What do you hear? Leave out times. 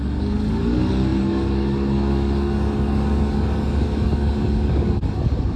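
Bass boat's outboard motor speeding up.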